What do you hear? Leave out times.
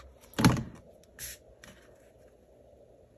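Cardstock being handled and pressed onto a card front.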